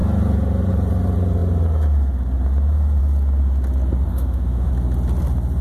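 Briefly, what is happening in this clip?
Air-cooled flat-four engine of a Porsche 356, heard from the open cockpit while driving.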